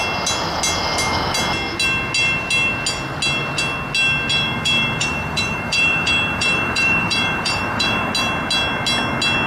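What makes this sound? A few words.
crossing bell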